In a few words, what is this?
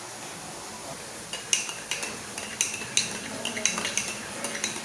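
spoon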